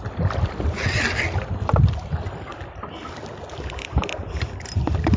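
Sea water sloshing against the hull of a small wooden boat, with wind on the microphone and a few scattered knocks, the loudest about one and a half seconds in.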